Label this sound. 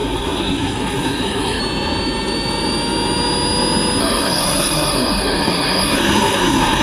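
jet turbine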